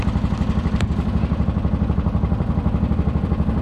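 A 12 hp Briggs & Stratton engine on a 1996 Murray garden tractor, running steadily with an even, rapid pulsing of about ten firing pulses a second. A single sharp click comes about a second in.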